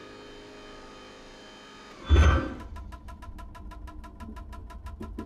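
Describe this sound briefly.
Sound-design effects for a looping sci-fi cutting machine.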